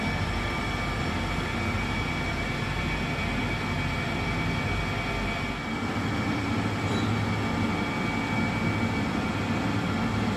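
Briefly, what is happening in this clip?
Flour mill machinery grinding wheat, running steadily with a constant rumble and a high whine.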